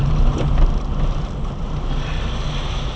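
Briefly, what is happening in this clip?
Car driving on a wet road, heard inside the cabin.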